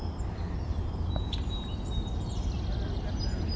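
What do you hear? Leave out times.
Wild birds calling over open country: short high chirps, thin whistled notes and trills.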